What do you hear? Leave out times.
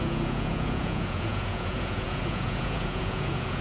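Heavy rain and tyres on a flooded road, a steady dense hiss.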